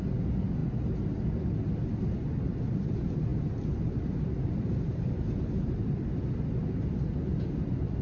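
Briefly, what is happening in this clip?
Steady low roar inside an Airbus A380-800 cabin during the climb after takeoff: engine and airflow noise.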